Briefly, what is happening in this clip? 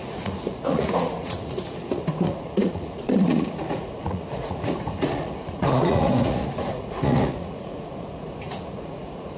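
Kitchenware handled at close range: irregular clicks, knocks and clatter.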